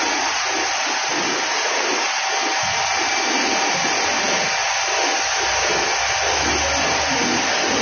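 Brazing torch flame hissing steadily as it heats the copper refrigerant pipe joints of an indoor air-conditioning unit.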